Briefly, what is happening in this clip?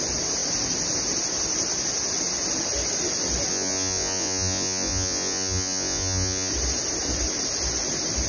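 Steady, shrill chorus of insects with no break.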